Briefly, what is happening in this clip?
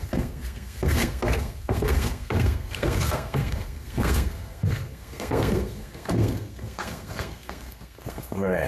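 Footsteps going down basement stairs: a string of irregular thumps, with handling noise from a handheld camera.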